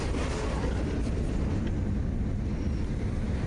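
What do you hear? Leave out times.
BNSF intermodal freight train's double-stack well cars rolling past: a loud, steady rumble of steel wheels on rail.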